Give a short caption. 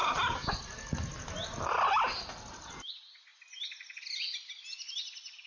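Flock of small birds chirping and tweeting.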